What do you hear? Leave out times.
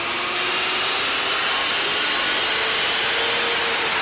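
2016 Ford Mustang GT's 5.0-litre V8 making a full-throttle run on a chassis dynamometer, its rear tyre driving the roller: the pitch rises steadily as the engine pulls up through the revs.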